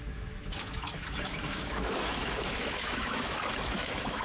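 Ice water sloshing and splashing, with ice cubes knocking together, as a person lowers himself into a chest freezer used as an ice bath. The sloshing grows louder about two seconds in as he sinks into the water.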